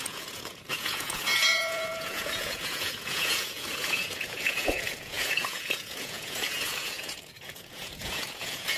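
Miniature stainless-steel and plastic toy kitchen pieces clinking and clattering as they spill from a crinkling plastic bag onto a concrete floor, with one small steel piece ringing briefly about one and a half seconds in.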